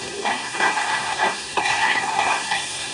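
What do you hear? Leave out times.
Sliced onions sizzling in hot oil in an aluminium pot, gently sautéed to soften them. A metal fork stirs them, scraping and clinking against the pan in two bouts.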